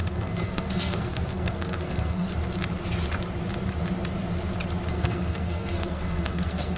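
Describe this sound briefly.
Red bats crunching mealworms: rapid, irregular crackly clicks of chewing over a steady low hum.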